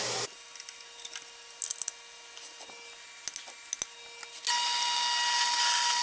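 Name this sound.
power tools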